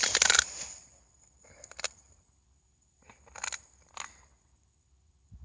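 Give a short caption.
Schnauzer biting and chewing at a snake in dry grass: irregular bursts of crunching and rustling.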